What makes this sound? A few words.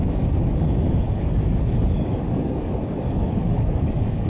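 wind noise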